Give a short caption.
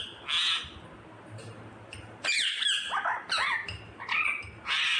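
Indian ringneck parakeet (rose-ringed parakeet) giving loud, high-pitched squawks and chattering calls.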